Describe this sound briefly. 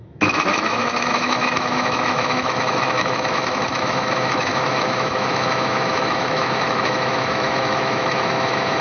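Electric mixer grinder running at high speed, grinding whole almonds into powder in its jar.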